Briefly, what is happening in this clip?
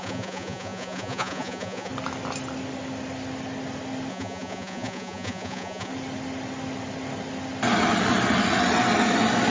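Brazing torch flame hissing steadily as it heats the refrigerator's filter-drier pipe joints to unbraze the drier for replacement.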